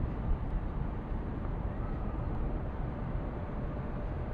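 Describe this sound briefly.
Stock 1992 Toyota Supra Turbo's 7M-GTE turbocharged straight-six idling steadily, a low even rumble from the factory exhaust.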